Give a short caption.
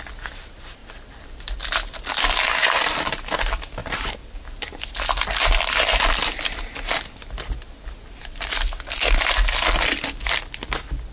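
Foil-lined trading-card pack wrappers being torn open and crinkled by hand, one pack after another.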